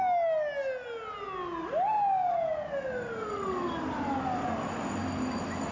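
Fire truck siren wailing: a loud tone that falls steadily in pitch, swoops quickly back up about one and a half seconds in, then falls slowly again.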